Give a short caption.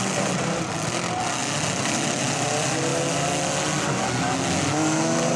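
Several small demolition-derby cars' engines revving up and falling back over one another, with now and then a bang as cars hit each other.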